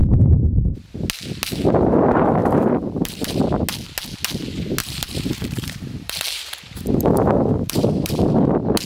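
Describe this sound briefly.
Gunshots.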